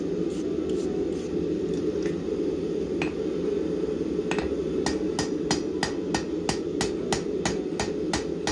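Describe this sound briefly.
Hand hammer striking red-hot steel bar stock on an anvil, drawing out the reins of a pair of blacksmith's tongs. A few scattered blows come first.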